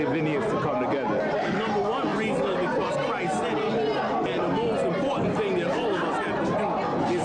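Several voices talking over one another: steady overlapping chatter with no single clear speaker.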